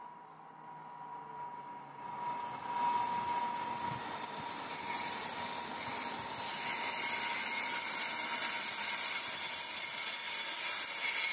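Passenger train's wheels and brakes squealing high-pitched over a rumble as it slows into the station, growing louder for several seconds; the squeal stops suddenly near the end as the train comes to a halt.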